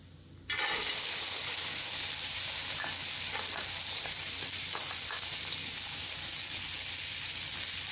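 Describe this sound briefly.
Chopped onions cooking in a dry non-stick wok over medium heat, before any oil: a steady sizzle with light scrapes and taps from a spatula stirring them.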